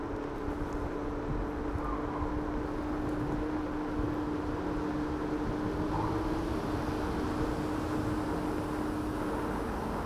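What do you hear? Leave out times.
Steady rumble and wind noise of an electric scooter riding on city streets.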